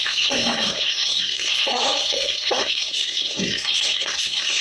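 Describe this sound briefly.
Chicken drumsticks deep-frying in hot oil in a kadai: a steady sizzle, with a few scrapes and knocks of a metal spatula against the pan.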